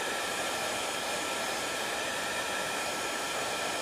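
Electric heat gun running steadily, its fan blowing hot air with a steady whine over the rushing airflow, shrinking heat-shrink tubing onto a hot-glued connector.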